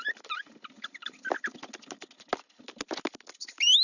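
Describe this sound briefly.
A young child making high-pitched, wavering squeaky vocal sounds.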